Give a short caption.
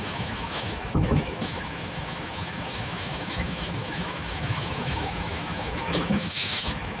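Ink blending brush scrubbing ink onto cardstock in quick, faint, scratchy strokes.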